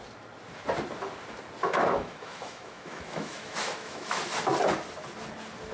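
Rustling and soft bumps of people moving against a couch and clothing, four short louder ones with the loudest about one and a half seconds in.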